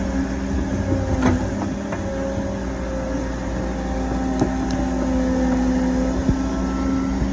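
Cat mini excavator working, its diesel engine running steadily, with a few light knocks.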